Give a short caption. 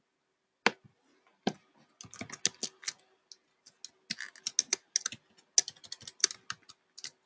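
Typing on a computer keyboard.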